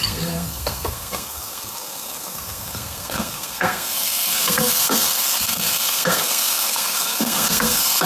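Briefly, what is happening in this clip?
Pepper and onion sauce frying in a nonstick pan, stirred with a spoon.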